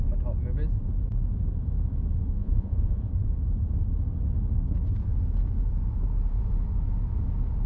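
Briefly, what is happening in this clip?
Steady in-cabin car noise while driving on a wet road: a low engine and road rumble with tyre hiss from the wet tarmac.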